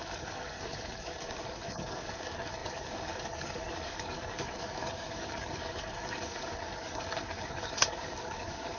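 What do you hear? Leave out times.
Vegetable stew simmering in a stainless steel pot on a gas burner: a steady, even hiss. A few light clicks from utensils on the pot.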